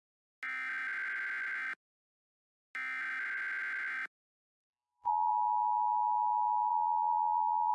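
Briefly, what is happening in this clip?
Emergency Alert System tones: three short buzzing data bursts of the SAME header.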